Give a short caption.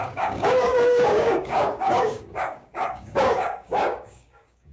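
Rottweiler barking in a rapid run of loud barks.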